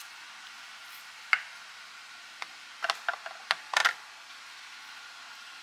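Kitchen knife slicing through a block of Spam and tapping the wooden cutting board in one sharp click about one and a half seconds in. A quick cluster of light clicks and knocks follows a second or so later as the knife is laid on the board and the loaf is set into a small dish, over a steady low hiss.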